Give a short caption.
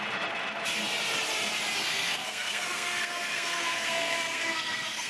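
Large circular sawmill blade spinning and cutting into a log on the carriage.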